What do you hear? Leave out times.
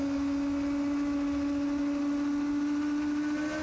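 1000cc inline-four sportbike engine at track pace, revving up through upshifts on the straights and dropping in pitch as it slows for corners.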